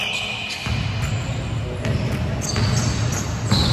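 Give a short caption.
Basketball being dribbled on a hardwood gym floor, with repeated bounces and brief high-pitched squeaks of sneakers.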